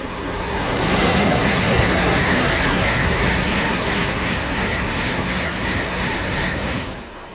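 An N700-series Shinkansen passing through the station at speed without stopping. It is a rising rush of wheel and air noise that holds loud for about six seconds, with a quick regular beat as the cars go by and a steady high tone. The noise cuts off sharply about six and a half seconds in as the tail clears, leaving a fading rumble.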